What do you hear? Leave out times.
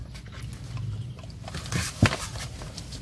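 A person eating a fast-food burger.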